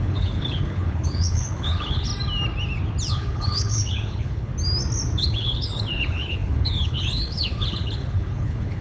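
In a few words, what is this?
magpie-robin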